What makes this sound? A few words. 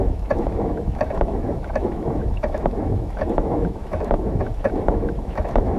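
footsteps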